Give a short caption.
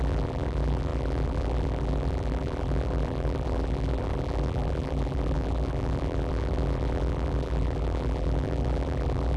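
Cessna 172 Skyhawk's piston engine and propeller running steadily in flight, a loud, unchanging drone heard from inside the cabin.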